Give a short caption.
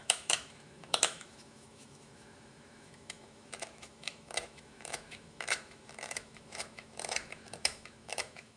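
Small hand carving blade paring into a tagua nut (vegetable ivory).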